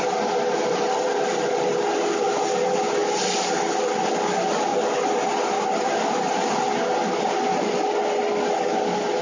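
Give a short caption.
Electric centrifugal blower running steadily, drawing loose expanded polystyrene beads through a flexible duct, with a steady hum of air and a held mid-pitched tone.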